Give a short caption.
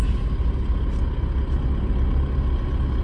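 Steady low rumble of a car driving, heard from inside the cabin: engine and tyres running on a wet road.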